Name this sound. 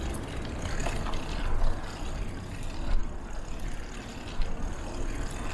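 footsteps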